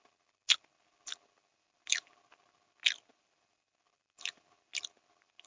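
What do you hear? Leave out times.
Close-miked chewing of soft Maggi instant noodles.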